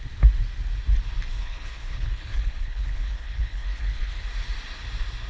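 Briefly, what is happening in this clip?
Wind buffeting a handheld camera's microphone in uneven gusts.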